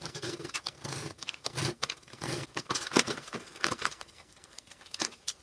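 Snap-off paper-cutter blade scraping and cutting through a thin mica sheet: a run of short, irregular scratchy strokes and small clicks as the notches are cut and the pieces handled.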